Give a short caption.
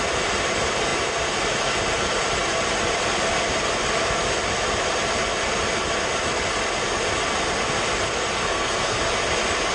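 Steady jet aircraft noise heard from inside the aircraft in flight: an even rush of engine and airflow with faint steady whines, unchanging throughout.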